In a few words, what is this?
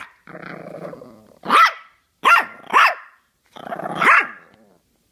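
puppy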